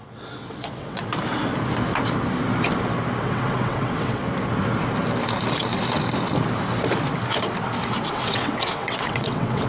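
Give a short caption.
Hand tools clinking and rattling on and off, with scattered sharp clicks and knocks, over a steady low hum.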